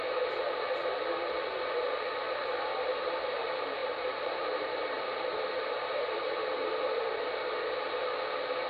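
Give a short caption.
CB radio receiver tuned to channel 38 (27.385 MHz), its speaker giving a steady hiss of band static with no station coming through.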